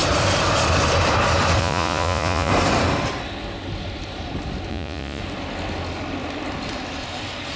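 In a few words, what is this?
tram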